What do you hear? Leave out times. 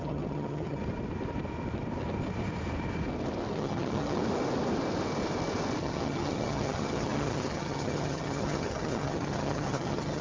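Norfolk Southern's Conrail-heritage GE ES44AC diesel locomotive 8098 passing at the head of an intermodal freight train: a loud, steady rumble of engine and rolling cars.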